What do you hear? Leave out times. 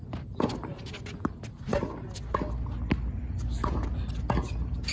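Tennis ball struck by a racket and bouncing on a hard court: a series of sharp pops.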